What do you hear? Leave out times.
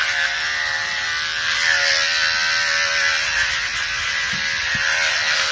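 Handheld electric shaver buzzing steadily as it cuts hair, with a rasp that rises and falls as it moves over the scalp and beard.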